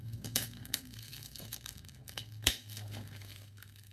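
Crinkling and rustling of plastic packaging as discs are handled, with a few sharp clicks, the loudest about two and a half seconds in. A steady low hum runs underneath.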